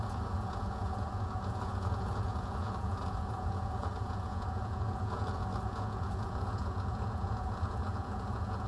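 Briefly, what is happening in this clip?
Fume cupboard extraction fan running alongside a lit Bunsen burner flame: a steady, unchanging low rumble with a hiss on top.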